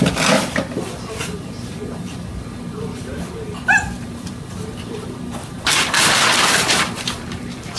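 Puppies playing: scuffling noises near the start and a louder burst of scuffling about five and a half seconds in, with one short, high puppy yip about three and a half seconds in.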